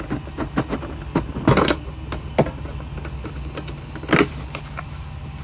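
Metal Pokémon card tin being opened and emptied by hand: scattered clicks and knocks of the tin and its contents, with a sharp knock about two seconds in and another about four and a half seconds in, and a short rustle of packs and cardboard near the end.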